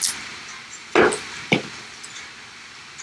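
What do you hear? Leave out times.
Plastic shrink wrap being torn and pulled off a trading card box, giving scattered crinkles and light taps.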